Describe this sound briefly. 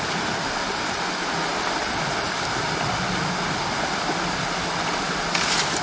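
Creek water rushing steadily.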